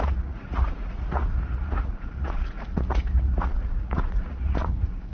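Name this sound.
footsteps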